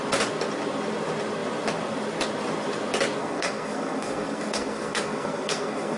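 Plastic LCD bezel of an Acer TravelMate 8572G laptop snapping back into its clips as fingers press around the screen edge: about nine sharp clicks at irregular intervals.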